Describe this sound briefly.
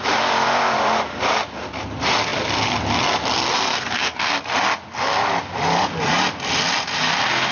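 Lifted mud truck's engine running loud and revving hard as it drives through a mud pit, the pitch rising and falling with the throttle.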